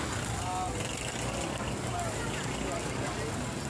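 Oysters frying in bubbling oil on a large flat griddle, a steady sizzle over a low, even rumble.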